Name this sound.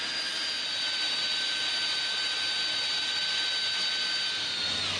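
cordless drill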